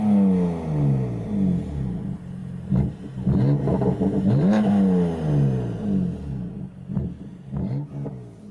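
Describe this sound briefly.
BMW M3 F80 Competition's twin-turbo inline-six exhaust, the engine revved up and let fall back again and again, with sharp cracks and pops from the exhaust among the revs.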